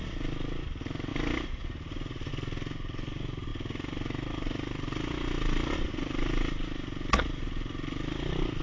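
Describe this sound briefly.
Dirt bike engine running while riding off-road, the throttle rising and falling through the ride.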